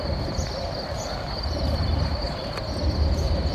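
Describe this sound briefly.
Crickets trilling steadily at one high pitch, over a low, steady rumble.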